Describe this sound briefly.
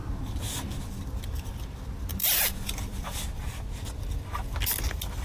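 Close scraping and rustling of a thin wire being worked by hand along a cable loom, over a steady low rumble.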